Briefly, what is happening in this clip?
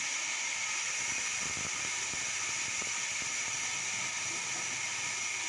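Large sawmill band saw running and ripping a log slab that is being pushed through the blade: a loud, steady high-pitched whine and hiss.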